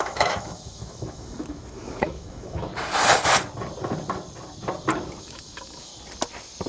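Scattered metallic clicks and taps of brass valve caps and hose fittings being handled at a mini-split condenser's refrigerant service ports, with a short hiss about two and a half seconds in.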